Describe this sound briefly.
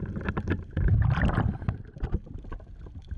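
A diver breathing underwater through a regulator.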